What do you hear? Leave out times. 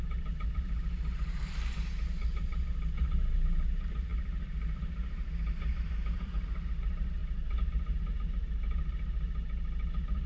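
Vespa GTS 300 ie scooter's single-cylinder four-stroke engine running steadily while riding, under a heavy low rumble.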